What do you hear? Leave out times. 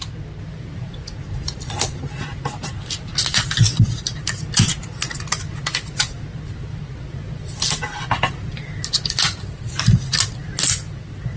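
Hands taping the edges of a paper shaker card: scattered clicks, taps and short rustles of clear tape being pulled from a desktop tape dispenser and pressed down.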